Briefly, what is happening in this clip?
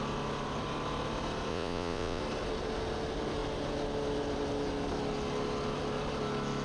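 In-car sound of a racing MGB's four-cylinder B-series engine at full throttle. Its pitch climbs through each gear and drops back at every gear change.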